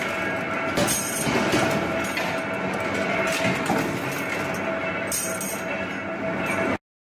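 Steady running noise of a bending press that forms steel rod into U-bolts, with a hum and a few short metallic clatters as rods are fed in. The sound cuts out abruptly for a moment near the end.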